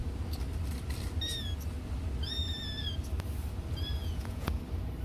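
Young kittens mewing: three high-pitched cries about a second apart, the middle one longest, with a couple of light clicks, over a low steady hum.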